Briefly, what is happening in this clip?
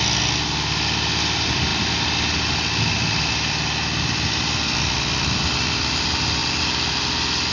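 Diesel tractor engines running steadily under load as two tractors hitched in tandem pull a loaded sugarcane trolley, a low engine drone that grows gradually fainter.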